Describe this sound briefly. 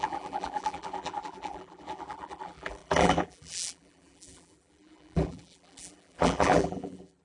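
Knife blade scraping and shaving a carpenter's pencil against a bench top to sharpen it.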